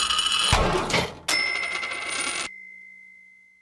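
Short outro sound logo: a busy run of bright ringing sounds, a low thump about three-quarters of a second in, then a sharp hit at about a second and a half that leaves a single ringing tone dying away over the next two seconds.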